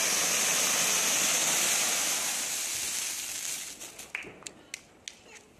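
Fountain firework (anar) spraying sparks with a loud, steady hiss that dies away about three and a half seconds in, followed by a few sharp cracks and pops.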